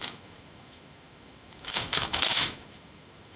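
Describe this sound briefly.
Plastic 3x3 speedcube being turned fast during a speed-solve: rapid clacking of its layers in bursts of many quick clicks, with short pauses between bursts.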